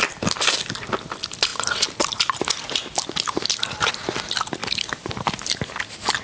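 Close-miked biting and chewing of a small crunchy piece of food: a dense, irregular run of sharp crackles and clicks.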